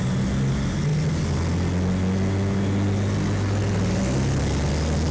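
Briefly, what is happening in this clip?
Heavy diesel engines of snow-clearing trucks with front ploughs and a towed Øveraasen sweeper unit, running loud and close.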